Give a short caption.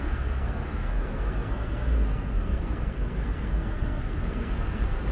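Street traffic noise: a steady low rumble of road vehicles with a haze of road noise.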